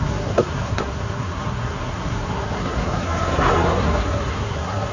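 Steady low rumble of road traffic, with two light clicks about half a second and a second in. The traffic swells briefly a little past halfway, with a faint pitched note in it.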